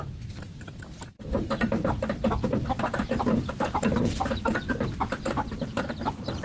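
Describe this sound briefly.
Chickens clucking, with scattered light clicks and taps from hand tools on the machine.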